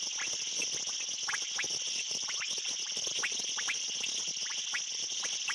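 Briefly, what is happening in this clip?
A steady, high-pitched chorus of night-calling animals, with many short clicks scattered through it.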